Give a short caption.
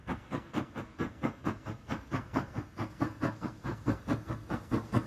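Soviet P36 steam locomotive approaching at speed with a passenger train.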